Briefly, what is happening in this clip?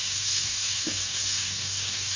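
Boiled potato pieces and onion-tomato masala sizzling steadily in hot oil in a frying pan on a high flame, stirred with a spatula, with a few short strokes of the spatula against the pan.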